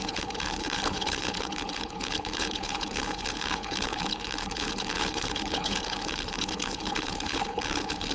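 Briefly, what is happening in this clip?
Bicycle riding over a bumpy forest dirt track, heard through a bike-mounted camera: a continuous dense rattling clatter with tyre rumble as the bike and camera shake over the ground.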